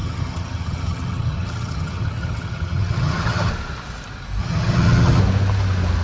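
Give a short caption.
Jeep Gladiator's engine revving up in several bursts as it crawls through deep mud ruts.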